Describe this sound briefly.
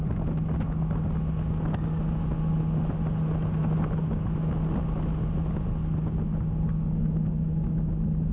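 Outboard engine of a Nitro Z20 bass boat running at speed: a steady low drone, with wind rush on the microphone and water noise.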